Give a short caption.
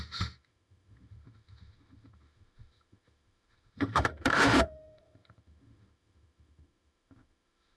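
Airsoft M4 electric rifle firing on full auto.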